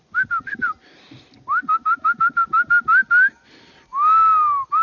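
A man whistling to call his dogs. He gives four short chirps, then a quick run of about a dozen short whistles, then long drawn-out whistles that rise and fall near the end.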